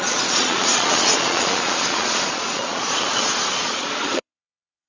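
Steady loud rushing noise with a faint low hum, cutting off abruptly about four seconds in.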